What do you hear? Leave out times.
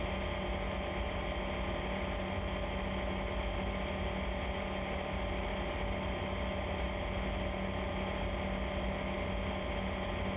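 Small aircraft's engine and propeller running steadily in level flight at a constant pitch, with a low rumble underneath.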